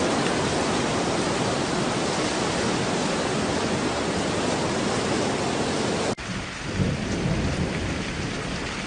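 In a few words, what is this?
thunderstorm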